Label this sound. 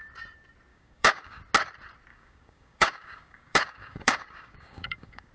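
pistol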